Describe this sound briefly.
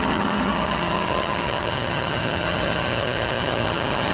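Triumph Street Triple 765RS three-cylinder engine heard from the rider's seat at road speed, its pitch falling and rising with the throttle.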